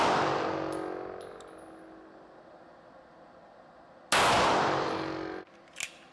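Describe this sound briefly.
Colt Combat Commander 1911 pistol fired slowly and deliberately in an indoor range.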